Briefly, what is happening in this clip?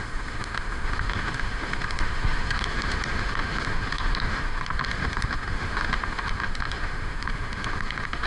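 Bicycle ride in heavy rain, heard on a rain-spattered bike-mounted camera: a steady rush of wind and wet road rumble, with many sharp ticks of rain striking the camera.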